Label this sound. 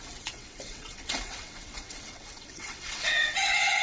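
rooster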